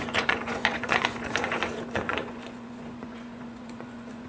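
A quick run of light clicks and taps that thins out about halfway through, over a faint steady hum.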